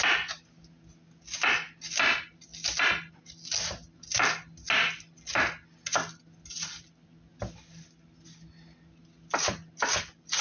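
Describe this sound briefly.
Chef's knife chopping onion on a bamboo cutting board.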